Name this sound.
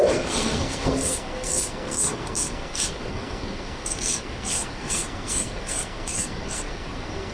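water tap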